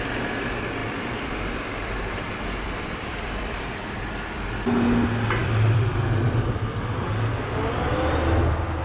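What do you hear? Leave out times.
Heavy diesel farm machinery running steadily.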